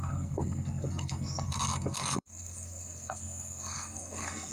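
Fishing gear being handled in a small boat: a few light clicks and knocks, then two short rustling bursts about two seconds in, over a steady high insect drone. The sound drops out abruptly soon after and carries on quieter.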